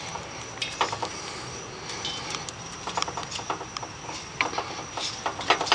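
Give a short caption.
Scattered light clicks and knocks at irregular intervals as a gas grill is handled and readied for lighting, with a faint steady high-pitched hum behind them.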